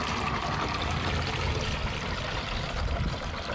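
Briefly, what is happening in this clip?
Water poured steadily from a pot through a plastic funnel into a large plastic water jug, splashing and trickling as the jug fills.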